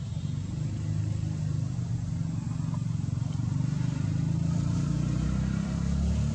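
Low engine rumble of a passing motor vehicle, growing louder to a peak around four and a half seconds in and then easing slightly.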